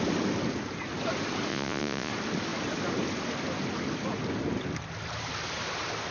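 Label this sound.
wind and water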